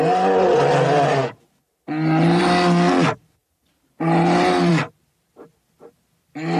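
Brown bear giving four drawn-out, roaring calls, each a second or so long with short pauses between them, and two brief faint grunts before the last call.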